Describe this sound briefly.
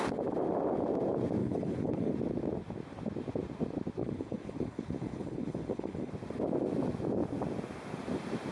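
Sea surf washing on a sandy beach as a steady hiss.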